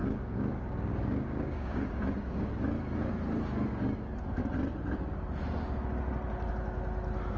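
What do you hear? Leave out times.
ATV engine running under changing throttle, its pitch rising and falling as it rides over rough trail.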